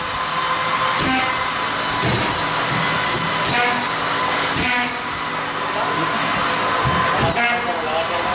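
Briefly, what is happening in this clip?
Loud, steady hissing noise with a faint steady hum, typical of jobsite equipment running.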